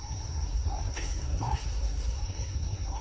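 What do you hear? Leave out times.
Steady high-pitched insect drone, with many short chirping calls and scattered sharp clicks over a low rumble.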